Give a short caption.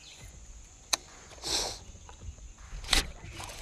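Rod and boat handling noise as an angler hooks a fish: a sharp click, a brief swish.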